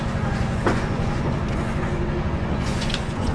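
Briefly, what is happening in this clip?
A sheet of notebook paper crackling a few times as it is picked up and unfolded, over a steady low hum.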